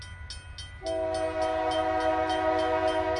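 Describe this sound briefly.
Union Pacific freight locomotive's horn sounding the grade-crossing signal of two long blasts, a short one and a final long one. Under it a RACO mechanical crossing bell rings steadily in rapid strokes.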